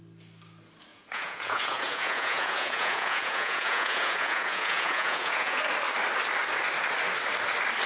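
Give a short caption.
The last chord of a classical guitar rings and fades.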